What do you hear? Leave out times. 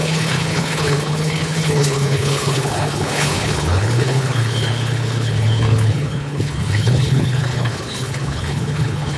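Wheel loader's diesel engine revving up and dropping back again and again as it pushes and dumps rock.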